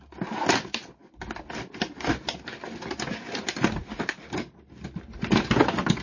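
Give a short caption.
A cardboard toy box being opened and clear plastic wrapping crinkling and rustling as it is peeled off a toy bus: a run of crackles, scrapes and clicks.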